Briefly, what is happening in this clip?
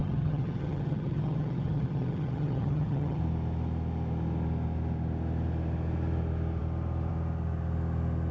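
Cessna 172's piston engine and propeller running steadily in flight, heard from inside the cabin as an even, unchanging drone.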